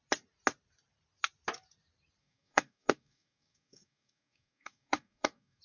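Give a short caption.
Coconut-shell moulds being knocked to tap out set palm jaggery (karupatti) cakes.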